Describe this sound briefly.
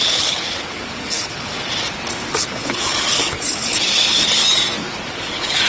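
Losi micro rock crawler's small electric motor and gears whining on and off as it crawls over rock, with its tyres and body scraping and rubbing through grass and leaves.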